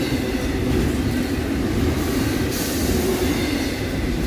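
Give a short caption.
Double-stack intermodal container train rolling past: a steady, loud rumble of steel wheels on rail as the well cars go by.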